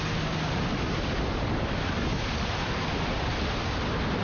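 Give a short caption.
Rushing water and spray from a boat's hull cutting through open-ocean swell at speed, with wind buffeting the microphone.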